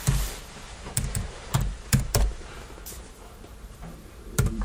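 Computer keyboard keys tapped one at a time as a word is typed: about six faint keystrokes, slow and unevenly spaced.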